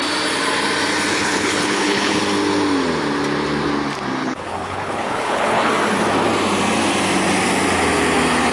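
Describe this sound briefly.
Diesel transit bus engines running loud with a high whine over them.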